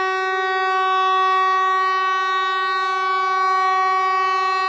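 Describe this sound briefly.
Hesa Fredrik outdoor warning typhon horn (a new MKT 75/370) sounding the VMA test signal.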